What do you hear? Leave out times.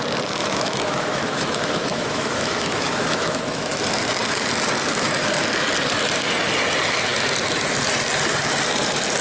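HO scale model train running along its track, heard close up from a camera riding on one of its cars: a steady rattling rumble of metal wheels on rails, full of small fast clicks.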